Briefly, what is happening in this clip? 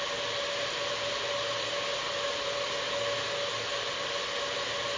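Rotating rigs of fluorescent tubes spinning at full speed: a steady whirring with a faint steady whine.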